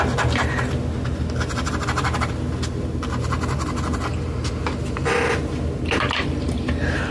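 Watercolour scrubber brush scrubbing on watercolour paper, a quick run of faint scratchy strokes, lifting and loosening the paint. Two brief louder rustles come about five and six seconds in.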